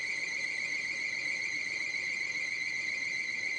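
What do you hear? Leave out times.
Lathe cutting tool squealing against the spinning metal workpiece during a turning cut: one loud, high-pitched, steady tone with a slight waver.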